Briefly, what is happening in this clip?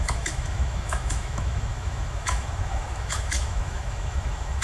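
Near quiet.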